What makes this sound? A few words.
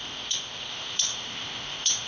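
cardinal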